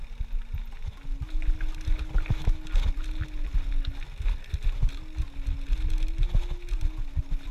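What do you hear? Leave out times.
Wind buffeting the action camera's microphone, mixed with irregular knocks and rattles from a Specialized Stumpjumper FSR full-suspension mountain bike riding fast over rough dirt trail.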